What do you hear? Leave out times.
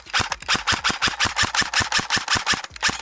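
Specna Arms J71 Core airsoft electric AK-74 firing fast on semi-auto.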